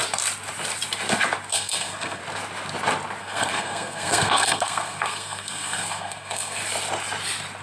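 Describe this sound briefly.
Cardboard and packing tape being torn and crumpled by hand while unwrapping a parcel: irregular rustling with sharp rips and knocks scattered throughout, several of them loud. A faint steady hum runs underneath.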